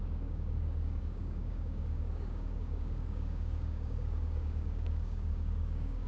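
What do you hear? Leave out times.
Crestliner boat's outboard motor running steadily at low speed, a low, even drone.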